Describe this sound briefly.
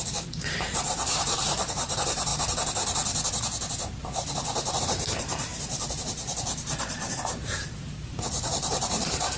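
Colored pencil scribbling loosely on paper.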